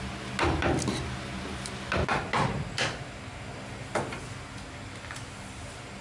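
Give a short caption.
Irregular clatter of hard objects being knocked and handled: about a dozen separate knocks at uneven intervals, a few of them ringing briefly, over a faint steady low hum.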